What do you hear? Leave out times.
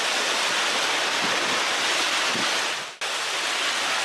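Shallow surf washing over sand at the water's edge, a steady hiss.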